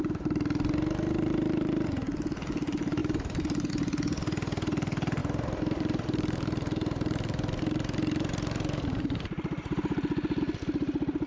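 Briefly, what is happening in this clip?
Small engine of a motorized drift trike running, heard from the rider's seat, its pitch holding steady with slight rises and dips.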